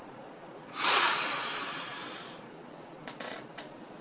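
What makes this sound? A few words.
breathing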